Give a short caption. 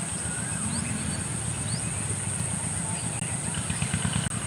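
Outdoor ambience.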